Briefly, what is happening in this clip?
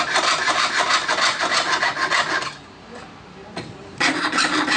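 Jeweler's piercing saw cutting silver sheet on a wooden bench pin, with rapid back-and-forth rasping strokes.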